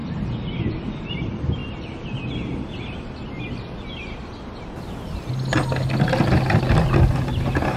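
Small birds chirping repeatedly in the background; from about five seconds in, a paper bakery bag rustles and crinkles as it is handled, louder than the chirps.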